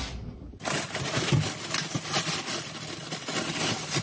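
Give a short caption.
Plastic food packaging crinkling and rustling as it is handled, among clicks and knocks of kitchen items.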